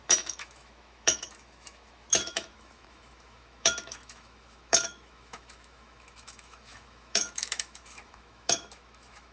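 Ice cubes dropped one by one from a plastic ice-cube tray into an empty drinking glass, each landing with a sharp, briefly ringing clink. There are about nine clinks roughly a second apart, with a quick cluster of several together a little past the middle.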